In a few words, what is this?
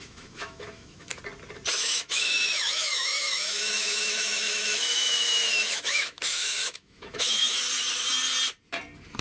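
plasma cutter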